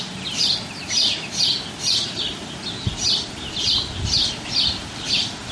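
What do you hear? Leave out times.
A small bird chirping over and over outdoors.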